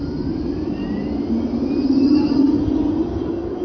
Soundscapes > Urban
final tram 31
finland, tram, hervanta